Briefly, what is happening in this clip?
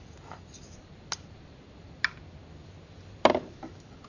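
Camping gear handled on a table: scattered rustling, scraping and small metallic clinks and knocks.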